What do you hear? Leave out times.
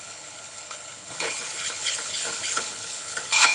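Onion-garlic paste with chilli frying and sizzling in oil in a stainless steel pressure cooker, while a steel ladle stirs it and scrapes against the pot.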